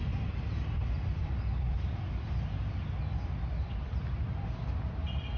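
Outdoor ambience: a steady low rumble, with a short high bird call near the end.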